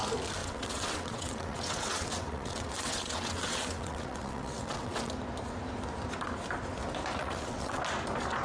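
Clear plastic bags crinkling and large poster sheets rustling as they are handled and pulled out, an irregular run of crackles.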